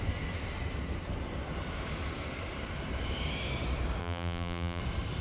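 Sound-design rumble for a swirling-energy visual effect: a loud, steady deep rumble with a hiss over it, and a faint high whine rising briefly about three seconds in.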